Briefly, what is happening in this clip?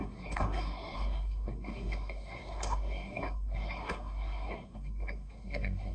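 Close-up chewing and biting into a roast chicken pie, its flaky pastry crunching between steady chews.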